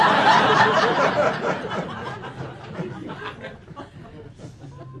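Audience laughing at a punchline, loudest at first and dying away over the next few seconds.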